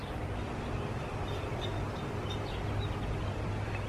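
Steady low engine hum in the background, with a few faint high chirps about halfway through.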